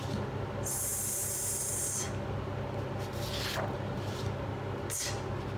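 A woman saying the phonics sound for the letter s as one long hiss, "sssss", for about a second and a half. A paper flashcard rustles as it is flipped, then near the end comes a short, sharp "t" sound.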